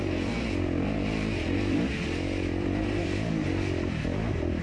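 Suzuki RM-Z250 four-stroke dirt bike engine revving up and down as it is ridden.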